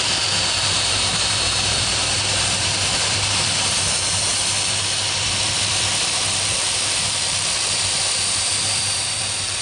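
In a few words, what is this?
angle grinder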